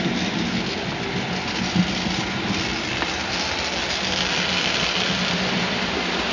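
Model railway trains running along the layout's track: a steady electric motor hum with the light rattle of small metal wheels on the rails as a small tank locomotive passes, the hiss and rattle growing from about four and a half seconds in as a longer train of coaches goes by.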